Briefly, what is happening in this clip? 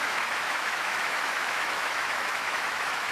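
A large crowd applauding.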